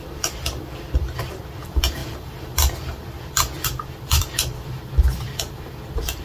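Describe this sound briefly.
Rubber brayer being rolled back and forth over an inked gel press plate and dabbed on an ink pad.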